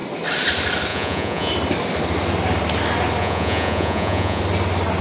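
TVS Apache RTR 160's single-cylinder fuel-injected engine being started on the electric starter after a throttle body clean. It catches about half a second in and settles into a steady fast idle around 2000 rpm.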